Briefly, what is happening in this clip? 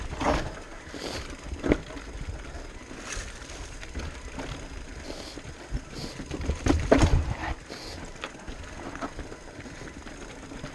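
Electric mountain bike rolling down a rough trail: a steady low rumble of tyres.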